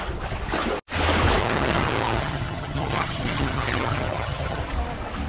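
Sea water washing and wind buffeting the microphone, a steady rushing noise with a low rumble. About a second in, the sound drops out completely for an instant at an edit.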